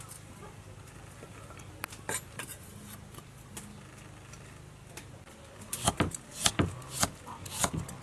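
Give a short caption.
Kitchen knife chopping on a wooden chopping block.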